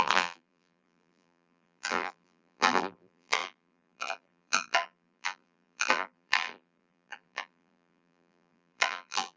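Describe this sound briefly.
Short, irregular clinks and knocks of mushrooms and a utensil being handled in a glass baking dish, about fifteen separate sounds with pauses between them.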